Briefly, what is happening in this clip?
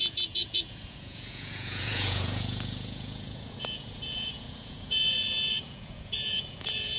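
Road vehicles pass close by and sound their horns.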